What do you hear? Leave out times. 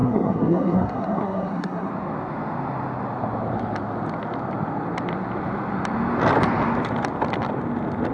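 Backfire Ranger X2 electric skateboard riding along pavement: a continuous rumble of its wheels on the road with a steady low hum, and scattered ticks through most of it.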